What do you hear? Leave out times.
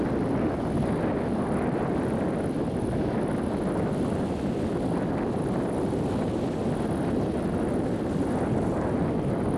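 Wind buffeting the microphone, a steady low rumble with no breaks.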